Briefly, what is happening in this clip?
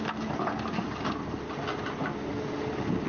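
Heavy truck or construction machinery engine running steadily.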